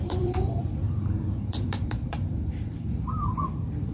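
A quick run of sharp clicks, three at the start and four more about two seconds in, over faint outdoor background.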